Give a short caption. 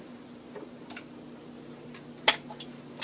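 A sharp click.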